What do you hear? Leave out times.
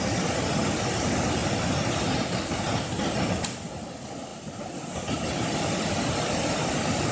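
Steady loud rushing of flowing river water.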